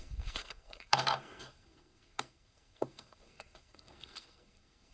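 Small white plastic bottle being handled with a tissue: a short rustle, then a few light plastic clicks and taps as its cap comes off and is set down on the table.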